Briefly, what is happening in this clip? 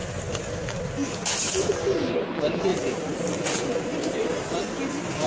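Supermarket aisle background of indistinct shoppers' voices.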